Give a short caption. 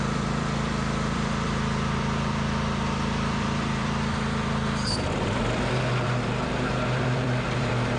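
Husqvarna YTA24V48 riding lawn tractor's V-twin engine running steadily under mowing load.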